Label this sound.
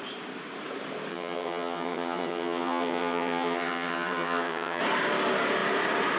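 vehicle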